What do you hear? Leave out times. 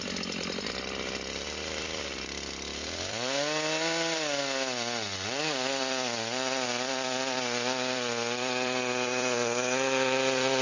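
Large gas chainsaw bucking a thick log.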